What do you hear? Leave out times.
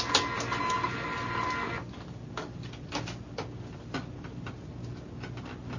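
A printer mechanism running with a steady whine.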